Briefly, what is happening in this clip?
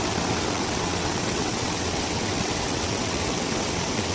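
Rain-swollen mountain stream of muddy floodwater rushing over rocks, a steady, even rush of water.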